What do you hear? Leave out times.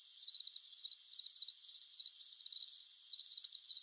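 Insects chirping: a high-pitched, evenly pulsing chorus that keeps on without a break.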